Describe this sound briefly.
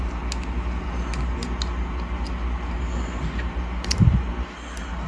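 Small metallic clicks and taps of Leatherman pliers working the C-clip retaining ring off the back of a lock cylinder's plug.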